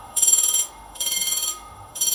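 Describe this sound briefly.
Freight wagons rumbling past on the rails while the level crossing's old mechanical bells ring in repeated bursts.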